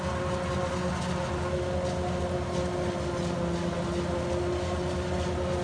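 New Holland FX48 self-propelled forage harvester running under load, chopping maize and blowing it out through its spout, mixed with a tractor's engine alongside. A steady low rumble with a constant whine over it, unchanging throughout.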